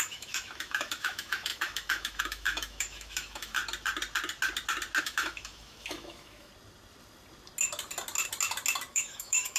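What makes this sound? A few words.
spoon stirring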